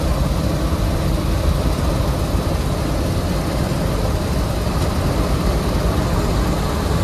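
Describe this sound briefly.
Inside the cabin of a 1986 Jeep Grand Wagoneer with its AMC 360 V8 pulling away and gathering speed.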